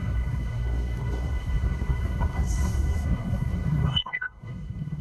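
Low, steady rumble of a car driving slowly, heard from inside the cabin. About four seconds in it drops out briefly with a quick falling run of short beeps, then carries on a little quieter.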